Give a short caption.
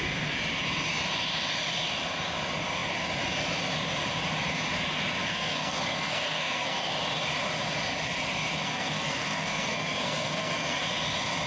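Airbus A320-family airliner's turbofan engines running as the jet taxis close by: a steady whine with several held high tones over a low rumble.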